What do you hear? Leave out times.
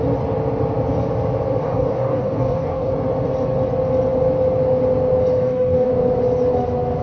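MAN SL202 CNG city bus being driven: a steady low rumble with a high whine that slowly falls in pitch.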